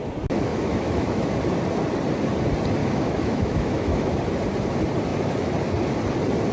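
River rapids rushing over boulders: a steady, loud wash of white water. It gets louder about half a second in.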